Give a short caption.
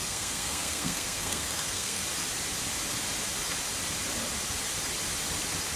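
Steady, even hiss.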